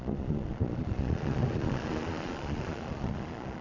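Sea surf washing onto a rocky shore, the wash swelling around the middle, with wind buffeting the microphone in low rumbling gusts.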